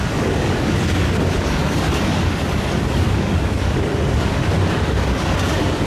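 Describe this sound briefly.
Freight train of covered bogie hopper wagons rolling past close by: a steady rumble of wheels on rail, with wind buffeting the microphone.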